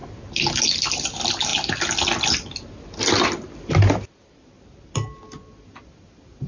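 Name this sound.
water tap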